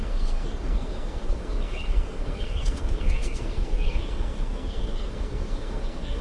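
Small birds chirping outside, with a cluster of quick twittering calls from about one and a half seconds in and fainter ones later, over a steady low rumble.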